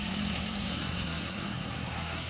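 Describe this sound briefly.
Off-road go-kart buggy's engine running as it drives along a dirt trail, the revs dropping and picking up again several times.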